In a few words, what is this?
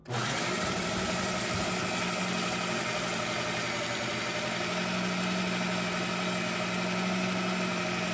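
food processor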